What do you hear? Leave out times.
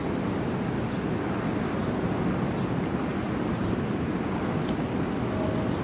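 Steady rush of whitewater in the upper Niagara River rapids, with some wind on the microphone.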